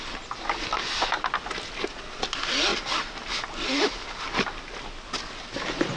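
Handling noise: webbing and clothing rustling, with scattered light clicks and knocks, as a chainsaw is slung onto a person's back on a carry sling and gear is picked up.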